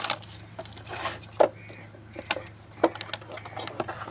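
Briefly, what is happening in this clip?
Clear plastic packaging bag crinkling and rustling as it is handled and opened, mixed with many sharp clicks and clacks of small plastic toy pieces.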